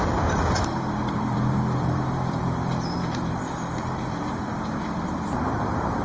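Wind buffeting the microphone, cut off abruptly with a click about half a second in. Then quiet outdoor ambience with a faint steady low hum and a few faint bird chirps.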